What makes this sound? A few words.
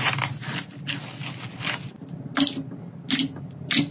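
slime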